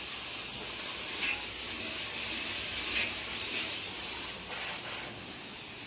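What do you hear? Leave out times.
Belt-driven electric pressure washer spraying water inside an empty island freezer: a steady hiss of the jet, with scattered short clicks and knocks.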